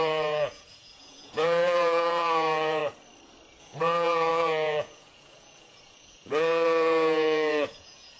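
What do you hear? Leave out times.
Sheep bleating.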